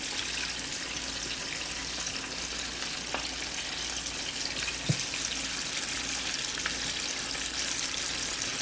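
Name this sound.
deep fryer oil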